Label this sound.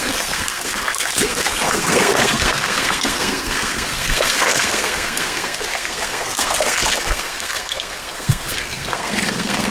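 water lapping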